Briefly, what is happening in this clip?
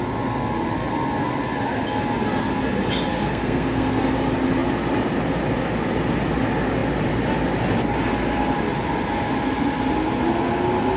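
Electric S-Bahn train running through the station.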